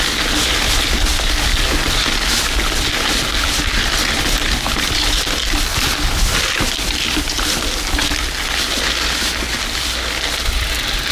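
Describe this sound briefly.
Mountain bike ridden along a dirt cross-country trail: tyre noise and rattling of the bike over the ground, with wind rumble on the camera microphone.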